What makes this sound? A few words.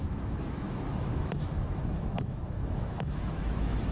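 mallet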